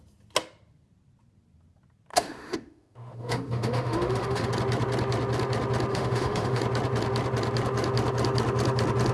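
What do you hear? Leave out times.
Home embroidery machine stitching a design: a few clicks.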